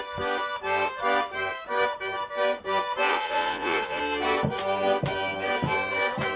Tvarkoj margoj-Margavone
Margavone tarp ezeru